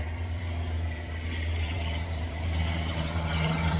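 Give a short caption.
Steady low rumble of road traffic.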